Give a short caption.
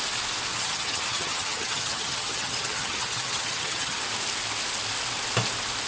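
Vegetables sizzling in a large pan, a steady hiss.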